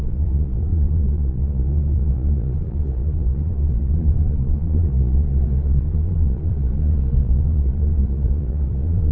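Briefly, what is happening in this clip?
Car driving, heard from inside the cabin: a steady low rumble of engine and tyres on the road.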